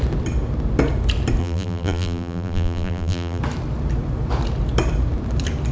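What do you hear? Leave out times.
Metal fork clinking and scraping on a plate while twirling spaghetti: a scatter of short sharp clicks at irregular intervals, over a low steady hum.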